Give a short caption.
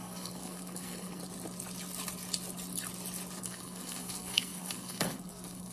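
Irregular crunches and cracks of a king crab leg shell being bitten and pulled apart, with chewing, over a steady low hum.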